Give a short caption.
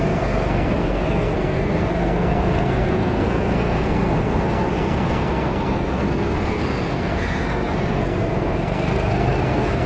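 6.5 hp racing go-kart engine running at race pace.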